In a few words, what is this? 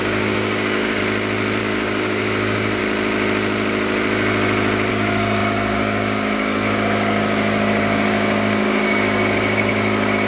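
boat engine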